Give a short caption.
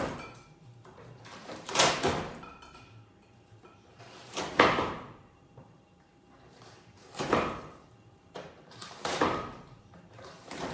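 A caracal tearing a cardboard box apart with its teeth.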